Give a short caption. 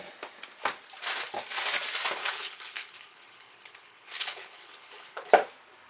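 Cardboard shipping box and packaging being handled.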